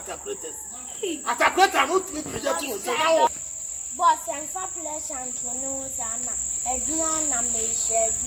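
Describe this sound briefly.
People talking in conversation over a steady high-pitched chirring of insects that runs on without a break.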